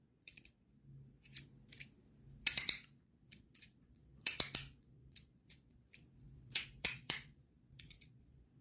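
Magnetic haptic fidget slider (Rapt v2 with an Ultem body) being slid back and forth in the hand: its plates snap between the medium-strength magnet positions with sharp clicks. The clicks come irregularly, about one every half second to a second, some in quick pairs.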